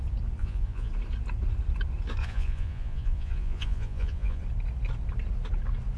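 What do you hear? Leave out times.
Two people biting and chewing a fried chicken sandwich and waffle fries, with small crunches and wet mouth clicks scattered throughout over a low steady rumble.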